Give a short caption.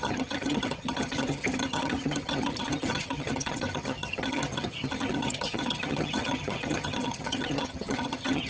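Rain pattering close by in dense, quick drops, over a steady low hum.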